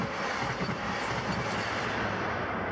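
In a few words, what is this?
train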